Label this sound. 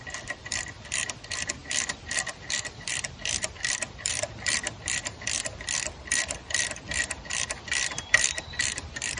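ratchet wrench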